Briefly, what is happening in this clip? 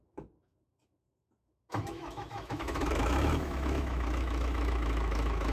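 Ford 6610 Force II tractor's four-cylinder diesel engine cranked by a new high-torque geared starter, catching after a brief crank and settling into a steady run. This is a cold start made without the excess-fuel button or the manifold heater. A few light clicks come first.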